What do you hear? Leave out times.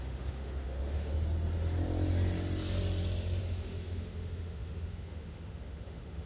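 A motor vehicle passing.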